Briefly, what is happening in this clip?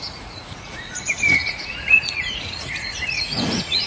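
Cattle grazing, tearing off grass in irregular bites and chewing. Birds chirp and sing throughout.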